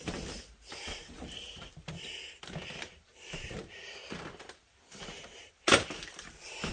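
Footsteps crunching over debris and broken wood on a littered floor, an irregular run of small cracks and scuffs, with one loud sharp crack about six seconds in.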